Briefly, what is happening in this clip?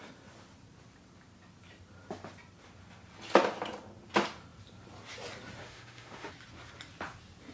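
Handling noise as someone moves things among tools: a faint low hum with about six separate sharp clicks and knocks.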